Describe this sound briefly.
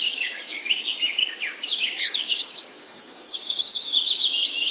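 European robin singing.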